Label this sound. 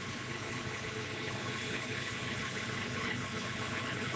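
bandsaw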